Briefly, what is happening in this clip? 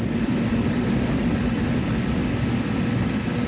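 Airliner cabin noise during climb-out after takeoff: the jet engines' steady rumble and rushing air, with a constant low hum throughout.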